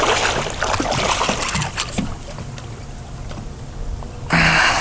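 Water sloshing and splashing against a small boat's hull as a hooked fish is reeled in beside it, with a low rumble throughout, small clicks in the first two seconds and a short louder burst of splashing near the end.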